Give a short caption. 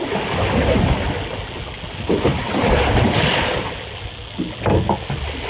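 Wind buffeting the microphone and sea water slapping against the hull of a small fishing boat, with a few sharp knocks and splashes.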